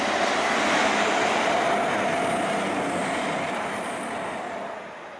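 Peppercorn A1 Pacific steam locomotive 60163 Tornado approaching under steam, with a steady rush of exhaust and steam that fades over the last second.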